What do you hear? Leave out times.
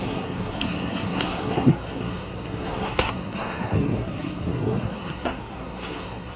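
Propeller aircraft flying over.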